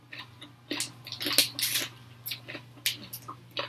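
A person chewing food close to the microphone: short wet smacks and clicks at an irregular pace.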